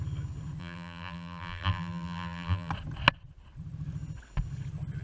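Steady low rumble from wind on the microphone and the small outboard motor of an inflatable boat under way. A sharp click comes a little past halfway, then the rumble drops away for about a second before coming back.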